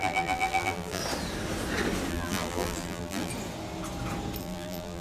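Metro train's door-closing warning, a rapid two-tone beeping, stops about a second in. Then come knocks and rattling as the doors shut and the train moves off, with a steady whine from its traction motors building in the second half.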